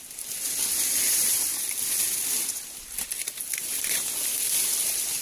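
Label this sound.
rustling leaves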